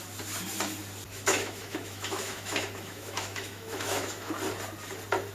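Scattered light clicks and knocks of plastic parts being handled and fitted on an upturned robot vacuum, about five in all, over a steady low hum.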